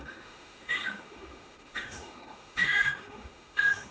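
Five short, high-pitched calls in a row, the longest and loudest about three seconds in.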